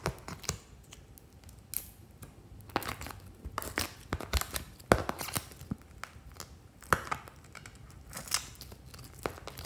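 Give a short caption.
Sticky slime and foam-bead slime being pulled and pressed out of a plastic paint palette's wells: a run of sharp tearing and crackling sounds.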